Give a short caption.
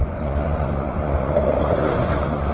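Rough surf washing against a rocky shore, a steady rushing noise, with wind buffeting the microphone in several louder low gusts.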